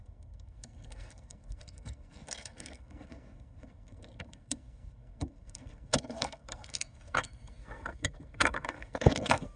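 A bunch of keys on a ring jangling, with metallic clicks, as the ignition key and lock cylinder are wiggled and pulled out of the steering column. The clicks and jingles are sparse at first and come thicker and louder over the last four seconds.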